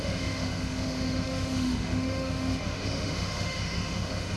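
Kobelco SK200-10 hydraulic excavator's diesel engine running steadily under work load as the machine swings its raised bucket between loads, with a held whine that stops about three seconds in.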